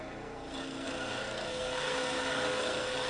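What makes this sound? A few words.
scroll saw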